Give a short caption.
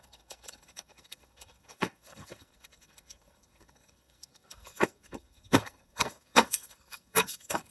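Small metal lamp parts and hand tools clicking and clinking as a table lamp is taken apart by hand and pieces are set down on a plywood table.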